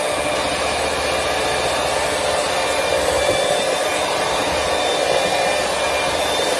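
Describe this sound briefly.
Electric hand mixer running steadily at a constant speed.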